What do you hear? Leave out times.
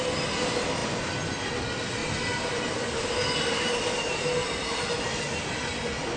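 Double-stack intermodal container cars rolling past at speed: a steady rumble and rattle of steel wheels on the rails, with thin squealing tones from the wheels that slowly drift in pitch.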